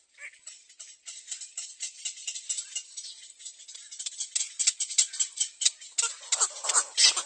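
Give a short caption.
Black-crowned night heron chicks begging from the parent at the nest.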